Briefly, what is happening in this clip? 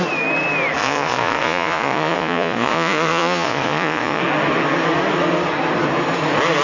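Two-stroke motocross bike engines revving hard, their pitch rising and falling over and over as several bikes race past on the dirt track.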